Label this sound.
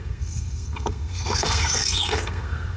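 RC car motor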